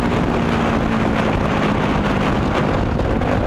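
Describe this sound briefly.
Motorcycle engine under way, its pitch climbing steadily as it accelerates.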